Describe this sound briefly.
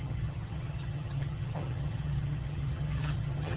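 Steady high-pitched drone of forest insects over a low rumble, with a few faint rustles and snaps.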